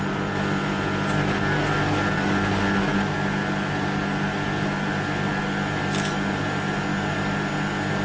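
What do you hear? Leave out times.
Batch ice-cream freezer running steadily, its dasher pushing freshly churned banana ice cream out through the extraction door into a tub.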